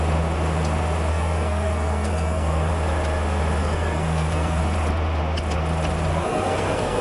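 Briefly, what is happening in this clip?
Tractor engine running with a TMR feed mixer wagon turning, a steady mechanical drone while mixing and feeding out hay ration. The load changes several times.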